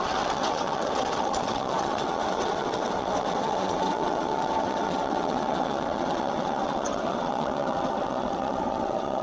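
Home-built 5-inch-gauge model of a MaK 1200 diesel locomotive running along garden-railway track: a steady mechanical running noise from its drive and wheels on the rails, with light clicks now and then.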